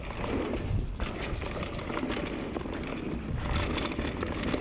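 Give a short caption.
Full-suspension mountain bike ridden fast down a dirt forest trail: tyres rolling over dirt and roots with a steady stream of rattles, clicks and knocks from the bike.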